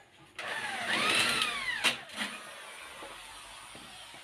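Corded electric drill working into a galvanized light-steel frame. Its motor whine rises in pitch and falls back over about a second, ending in a sharp click about two seconds in.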